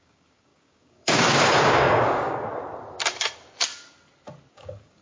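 Type 99 Arisaka bolt-action rifle firing one 7.7 mm shot a little over a second in, the report dying away over about two seconds. It is followed by a few short metallic clicks and clacks as the bolt is worked.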